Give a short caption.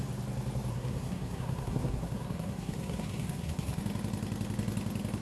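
Harley-Davidson touring motorcycle's V-twin idling steadily through aftermarket Vance & Hines High Output Pro Pipe slip-on mufflers.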